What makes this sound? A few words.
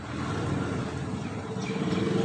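vehicle engine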